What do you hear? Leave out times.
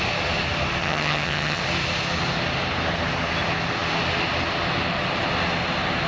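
An ATR 72-600's two Pratt & Whitney PW127 turboprop engines running steadily with propellers turning: an even drone with a high whine on top.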